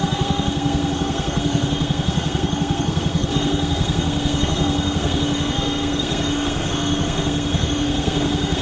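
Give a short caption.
CH-47F Chinook tandem-rotor helicopter in flight.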